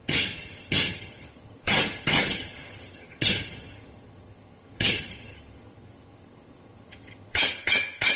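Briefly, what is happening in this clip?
Gunshots from a cowboy action shooting stage, fired in strings of quick shots with short pauses between, at steel targets that ring briefly after some hits.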